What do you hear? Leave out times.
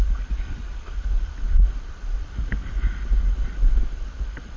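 Low, uneven rumble of wind and handling noise on a GoPro action camera.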